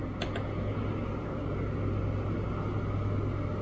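Steady hum and whir of a small electric space heater and a Bluetti EB70 portable power station running under load, the heater drawing a little over 300 watts from the inverter. A brief click about half a second in.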